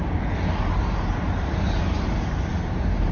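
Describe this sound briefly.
Steady low rumble of a car being driven, heard from inside the cabin: engine and road noise at cruising speed.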